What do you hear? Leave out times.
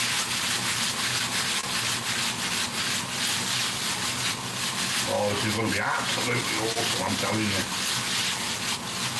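Chow mein noodles sizzling in a non-stick wok over a gas flame while the wok is tossed, the sizzle fading slowly.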